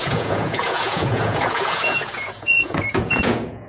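Water churning and sloshing in the drum of an LG top-loading washing machine as the pulsator agitates the wash, surging every second or so. This is the sign that the newly replaced pulsator gear is driving the pulsator again. A few sharp clicks come about three seconds in, and the sound fades near the end.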